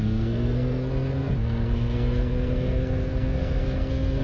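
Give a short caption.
Yamaha XSR900's 890 cc inline-three engine on the road.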